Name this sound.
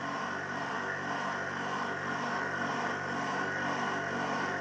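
drone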